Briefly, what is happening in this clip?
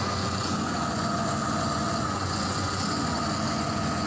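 Heavy diesel engine of earth-moving machinery running steadily at idle.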